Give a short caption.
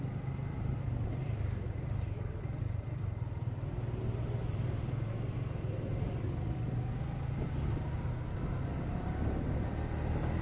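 Motorcycle riding along a road at steady speed: its engine and the road and wind noise make a steady low rumble, with other motorbikes and traffic passing.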